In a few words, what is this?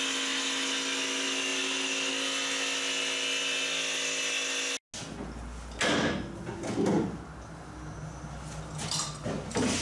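jigsaw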